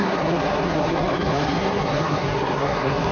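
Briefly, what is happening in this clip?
Steady rumble of a train running in the subway tunnel, echoing across the underground platform.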